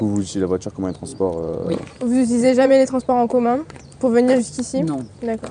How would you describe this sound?
Speech > Conversation / Crowd
couple-de-touriste Zetcg0T6
2 people talking with us